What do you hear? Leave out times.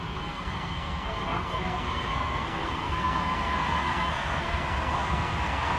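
Train approaching.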